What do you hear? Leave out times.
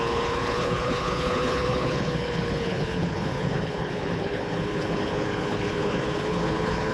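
Dwarf race car's motorcycle engine at racing speed, heard from inside the cockpit.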